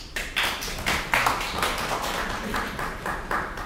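Audience noise in a pause between songs: an irregular scatter of short, sharp sounds that starts suddenly and dies away after about four seconds.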